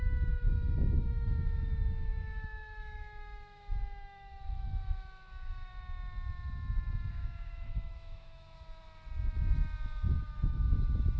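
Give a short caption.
An emergency siren wailing.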